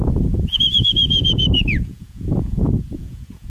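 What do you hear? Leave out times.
A herder's whistling to drive a herd of hair goats: two falling whistles.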